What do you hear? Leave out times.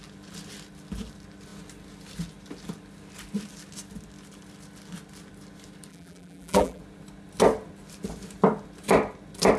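A kitchen knife cutting through an onion and knocking on a plastic cutting board as the onion is diced into chunks. The cuts come singly with uneven pauses.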